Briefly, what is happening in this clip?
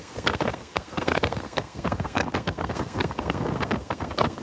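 A moving train with wind buffeting the microphone, and a dense, irregular clatter of knocks throughout.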